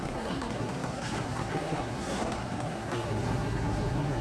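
An ostrich egg frying in oil in a pan: a steady, quiet sizzle with a few faint pops.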